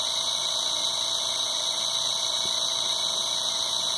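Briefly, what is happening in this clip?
Razor E300 scooter's 24-volt DC motor running steadily under no load at about 1,700 RPM on a speed controller, giving a steady high-pitched whine.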